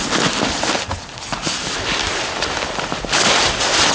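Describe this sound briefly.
Rustling and scuffing of nylon camping gear as a tent, sleeping bag and stuff sacks are handled and packed into a large hunting backpack.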